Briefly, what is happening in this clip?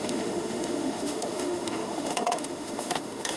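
Wooden cabinet-door parts knocking and sliding on a worktable as a door frame's rails, stiles and panel are dry-fitted together.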